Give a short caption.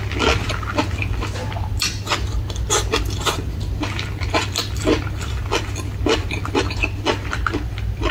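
Close-up mouth sounds of eating.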